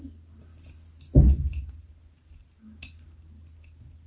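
A few faint, sharp clicks of a small screwdriver working a tiny screw in a plastic model part, spread out with gaps between them, the clearest about three seconds in. One short spoken word about one and a half seconds in.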